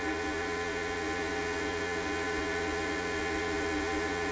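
Steady electrical mains hum, a buzz made of a stack of even tones, that drops sharply in level right at the end.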